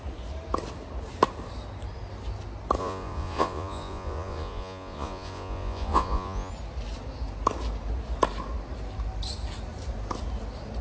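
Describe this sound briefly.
Tennis racket strings striking a ball back and forth in a volley rally.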